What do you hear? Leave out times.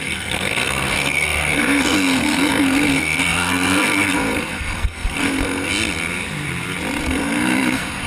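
KTM motocross bike's engine at race pace, revving up and dropping off again and again as the rider accelerates, shifts and backs off. Heard from a helmet-mounted camera, with wind rumble on the microphone.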